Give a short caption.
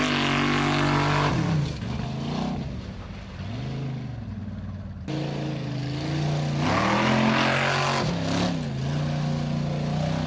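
Formula Offroad race jeep's engine revving hard and easing off again and again, the pitch climbing and dropping in repeated surges as it drives across loose gravel and up a steep dirt slope.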